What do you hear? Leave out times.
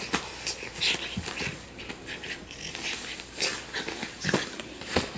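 Seven-week-old goldendoodle puppy snuffling and breathing as it mouths and paws at a cloth object, with many small rustles and clicks of the bedding.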